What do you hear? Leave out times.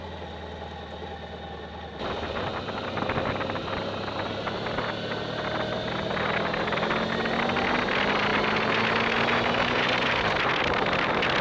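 Motorcycle engine idling.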